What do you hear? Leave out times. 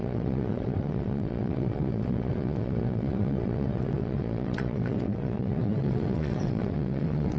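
Steady drone of a MAN TGA 26.430 lorry's diesel engine at motorway cruising speed, mixed with tyre and road noise, as heard from the cab.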